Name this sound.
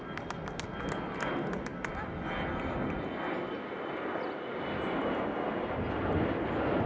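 aircraft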